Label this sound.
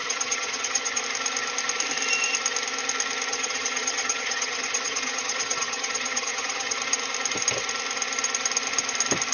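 metal lathe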